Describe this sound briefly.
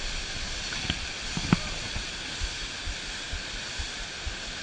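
River rapids rushing steadily below the cliff, with a couple of faint clicks and scattered low bumps on the microphone.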